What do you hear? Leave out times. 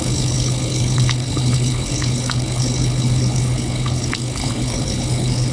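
Small ultrasonic cleaner running.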